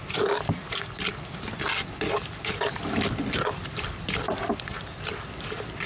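Wooden pestle knocking and scraping in an earthenware mortar as wet chilies and shallots are pounded and mixed: a string of irregular knocks.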